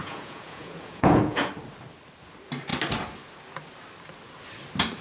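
Wooden kitchen cabinet doors being opened and knocked shut: one sharp knock about half a second in, a few lighter ones around the middle, and two more near the end.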